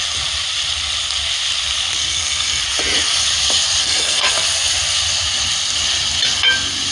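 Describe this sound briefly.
Sliced potatoes and onions frying in oil in a metal pot, sizzling steadily, while a metal spoon stirs them, scraping and clinking against the pot about a dozen times.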